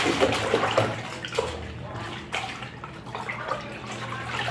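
Water sloshing and splashing as laundry is worked by hand at a top-loading washing machine, over a low steady hum.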